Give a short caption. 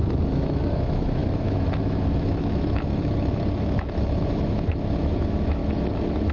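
Propeller engine of a Sting light aircraft heard from inside the cockpit, running with a steady low drone.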